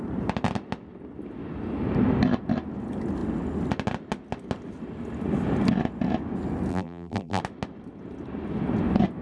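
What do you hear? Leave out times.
Aerial fireworks going off.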